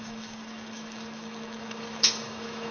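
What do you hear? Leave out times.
A steady low hum from lab equipment, with a fainter hum above it. Over it come scattered small clicks and rustles from a wire-mesh cage being handled.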